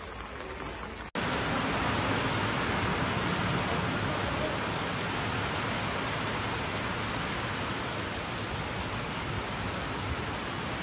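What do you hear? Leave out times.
Heavy rain pouring down.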